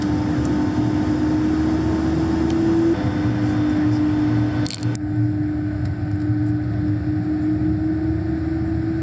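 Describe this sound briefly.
Airliner noise heard inside the cabin.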